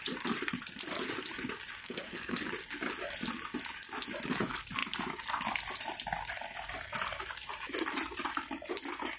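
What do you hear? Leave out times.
Steady rain falling, with wind.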